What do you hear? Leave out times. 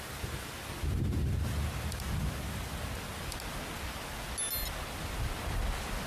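Steady heavy rain with two rumbles of thunder.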